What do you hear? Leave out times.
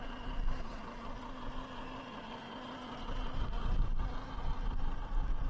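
Sensored brushless motor and geared drivetrain of a Traxxas TRX-4 Sport RC rock crawler whining under load as it climbs rock. The whine comes in uneven surges, its pitch rising and falling with the throttle.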